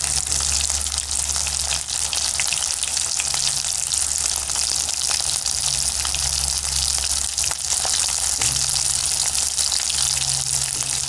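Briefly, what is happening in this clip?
Steady high hiss.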